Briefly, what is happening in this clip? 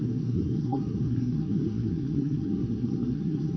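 Steady low hum of several pitched layers over a rumble, from the soundtrack of old archival film footage.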